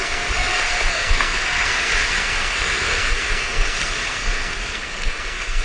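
Whitewater rushing and splashing around a kayak as it is paddled through rapids, with low rumbling buffeting on the helmet-camera microphone.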